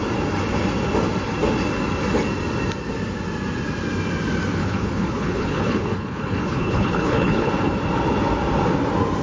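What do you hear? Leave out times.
CTA rapid-transit trains running past on steel track, a steady rumble of wheels on rail with clickety-clack from the rail joints.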